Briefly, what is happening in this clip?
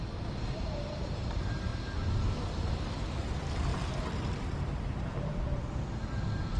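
Street ambience of a quiet city side street: a steady low rumble of distant traffic.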